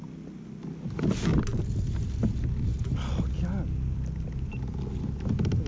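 Muffled, indistinct speech over a steady low rumble.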